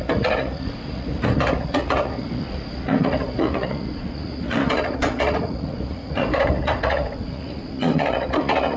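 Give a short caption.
Wiegand alpine coaster sled hauled slowly up the lift section.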